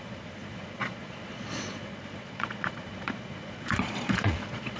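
Small Lego pieces being pressed and snapped by hand onto a Lego plate: a few scattered small clicks, the sharpest about four seconds in, followed by a short cluster of clicks.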